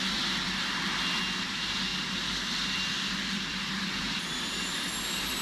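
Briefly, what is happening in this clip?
Jet airliner engines running on the ground: a steady roar with a thin high tone.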